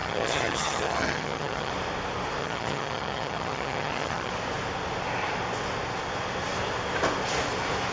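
Steady rushing background noise, with a few brief scuffs and rustles from two grapplers shifting on the mats, shortly after the start and again near the end.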